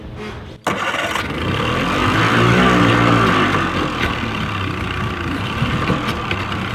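Outboard motor running on a pontoon boat. It swells louder for a second or so around two and a half seconds in, then settles to a steady run.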